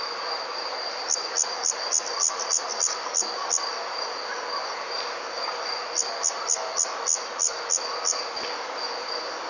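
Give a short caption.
Night insects chirping.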